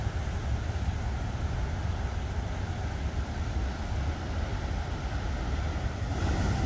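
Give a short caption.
Heavy ocean surf breaking and washing in over rocks.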